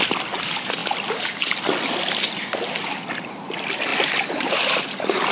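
Feet wading through shallow floodwater, with repeated irregular splashes and sloshing.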